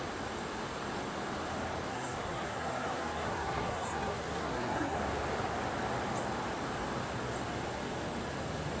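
Steady outdoor background hiss, rising a little in the middle, with a faint short high chirp repeating every second or two.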